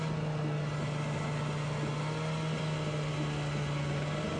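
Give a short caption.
Snowmobile engine running at a fairly steady speed.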